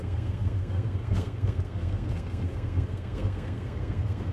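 Steady low hum and rumble inside a Boeing 777 cockpit as the airliner rolls along the runway and turns off after landing, with a few faint knocks, the sharpest about one and a half seconds in.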